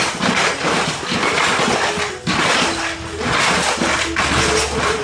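German Shepherd–Husky mix dog playing with a cat, giving breathy huffs and snuffles about once a second as it noses and mouths the cat's fur.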